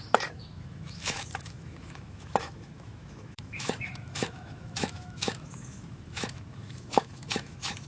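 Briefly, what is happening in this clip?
Cleaver chopping spring onions on a thick wooden chopping block.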